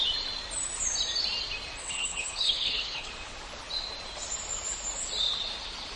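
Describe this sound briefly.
Small birds chirping in the background.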